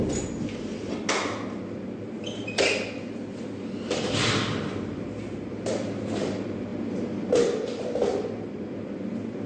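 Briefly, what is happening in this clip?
Drywall pole sander rasping across a plasterboard wall in a few separate strokes.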